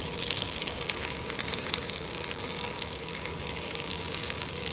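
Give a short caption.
Bicycle tyres rolling on a wet road.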